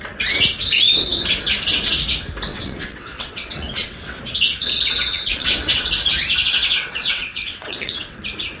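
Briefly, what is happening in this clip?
A flock of European goldfinches of the large Major type twittering and calling, with many short, bright chirps overlapping throughout.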